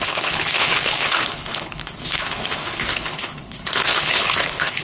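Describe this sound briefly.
Shiny plastic packet wrapper crinkling and crackling as it is unwrapped and peeled open by hand.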